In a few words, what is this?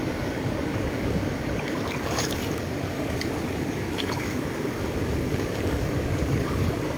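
flowing water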